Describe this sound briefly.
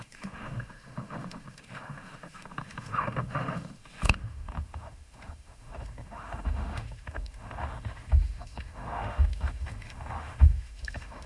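Kayak paddling.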